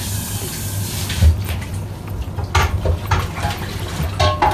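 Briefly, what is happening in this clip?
Newborn Shiba Inu puppies suckling at their mother's teats, with soft wet smacking and clicking.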